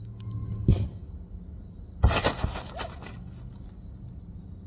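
A soccer ball strikes a pop-up goal's net right by the microphone, a sharp hit followed by about a second of net and frame rattling; a fainter thump comes about a second and a half before it.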